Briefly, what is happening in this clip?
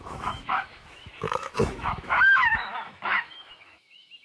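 Leopard attacking prey.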